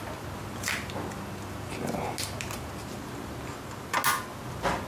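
Spark plug wire boots being pushed and clicked onto the spark plugs of a small Briggs & Stratton engine: a few separate sharp clicks, the loudest about four seconds in.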